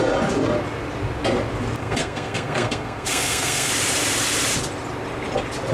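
Clattering knocks of kitchenware, then a steady hiss of steam for about a second and a half, starting and stopping sharply, and two lighter knocks near the end.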